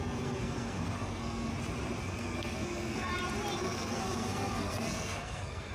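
Children's battery-powered ride-on toy car driving across a concrete floor, its electric motor giving a steady low hum and whine, with a sharp knock about four and a half seconds in. A child's voice is heard briefly.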